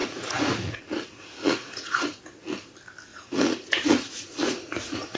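A person chewing a mouthful of Walkers Wotsits Crunchy corn-puff crisps: a run of faint, irregular crunches.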